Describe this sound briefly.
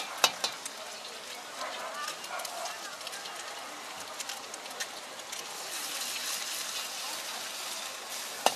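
Food frying in a wok over a gas flame with a steady sizzle. A metal ladle clanks and scrapes against the wok in repeated clusters as the cook stir-fries.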